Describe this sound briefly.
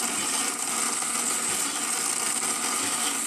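A Super 8 film projector running steadily, its motor and film transport making a constant mechanical whir with hiss.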